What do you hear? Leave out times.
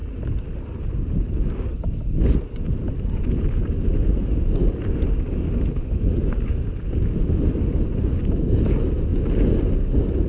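Wind buffeting a helmet camera's microphone, mixed with the rumble and rattle of a mountain bike riding fast down a loose gravel trail.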